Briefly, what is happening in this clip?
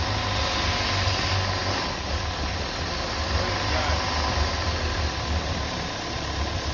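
2020 Hyundai Elantra's DOHC 16-valve four-cylinder engine idling steadily in a running test of the engine, its level and pitch shifting slightly a few times.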